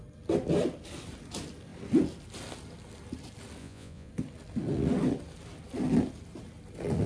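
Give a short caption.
Canvas backpack being handled, its fabric rubbing and scraping in about six short bursts.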